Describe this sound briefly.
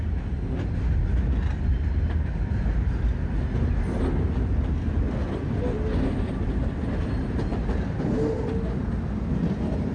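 Subway train rolling slowly through yard switches: a steady rumble of wheels on rail, clacking over the joints and frogs, with brief wheel squeals.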